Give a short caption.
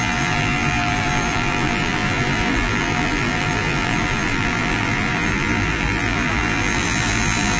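Steady machine drone of a running high-speed PE pipe extrusion line, several steady whining tones over a broad hum.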